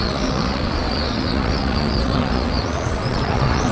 Ville Nouvelle, Tunis, Tunesien - tunis, avenue de carthage, traffic and eurasian swifts
Standing on the corner of the street in the evening. Passing by some trams and other traffic - all over in the air the sound of the birds flying low shortly before an upcoming thunderstorm.
international city scapes - social ambiences and topographic field recordings
Tunis, Tunisia, 5 May 2012